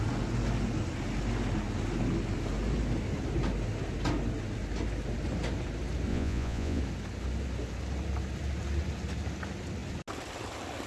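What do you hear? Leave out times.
Steady rush of muddy runoff water pouring down a rock face and across the road.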